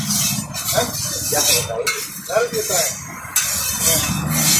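Metal spatula scraping and spreading oil across a hot tawa in repeated strokes, with the oil sizzling on the heated griddle.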